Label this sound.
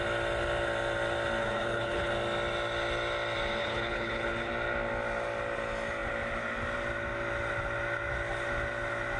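outboard motor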